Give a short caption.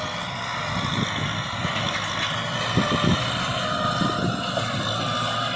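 Farm tractor's diesel engine running steadily under load as it pulls a rear rotary tiller through dry soil, getting louder as it approaches.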